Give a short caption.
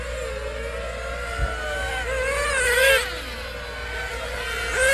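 Several radio-controlled on-road cars with small nitro glow-fuel engines racing, their high-pitched whines overlapping and constantly rising and falling in pitch as they accelerate and brake. The sound swells each time cars pass close.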